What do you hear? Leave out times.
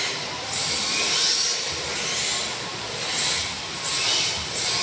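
Electric motors of two RC drift cars whining, rising and falling in pitch with each burst of throttle, over and over.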